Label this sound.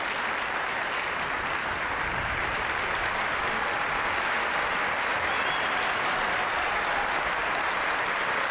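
applause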